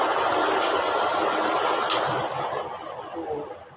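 Steady running noise of an electric machine, with a click about halfway through, after which the noise dies away over the next two seconds as the machine is switched off.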